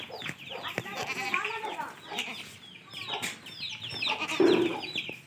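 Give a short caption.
Chickens clucking.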